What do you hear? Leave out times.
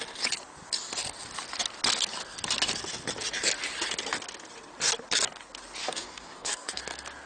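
Irregular clicks, knocks and light rattles as the wooden parts of a vintage cuckoo clock are handled and moved about.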